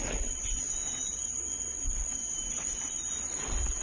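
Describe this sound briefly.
Insects in the bankside vegetation making one steady, high-pitched drone without a break, with faint rustling and low thumps underneath.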